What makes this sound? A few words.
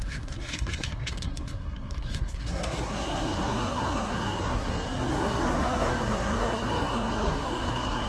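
cat eating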